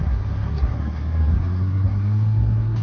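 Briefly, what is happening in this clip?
Mahindra tractor's diesel engine working hard hauling a heavily loaded trolley.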